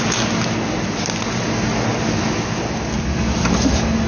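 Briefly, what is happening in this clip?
Plastic packaging crinkling and rustling as it is handled, in a few short crackly bursts, over a steady low hum.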